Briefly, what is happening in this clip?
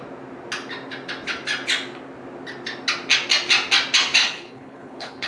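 Pet parakeet making quick runs of short, sharp chirping calls, several in a row, five or six runs with short pauses between them.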